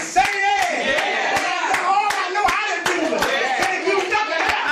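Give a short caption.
Church congregation clapping their hands steadily, with many raised voices over the claps throughout.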